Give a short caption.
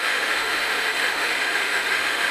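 Milling machine spindle driving a Tapmatic 30X automatic reversing tapping head: a steady mechanical whir of spindle and tapping-head gearing as a form tap cuts and backs out of small threaded holes in stainless steel.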